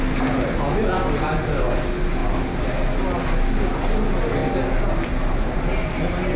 From the platform, Out of the station, Zoom H4n+ Soundman OKM II
Miaoli County, Taiwan